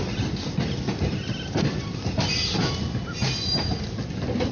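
Train wheels running over rail joints, heard from aboard a slowly moving train: irregular clunks every half second to a second over a steady rumble, with a faint high wheel squeal now and then.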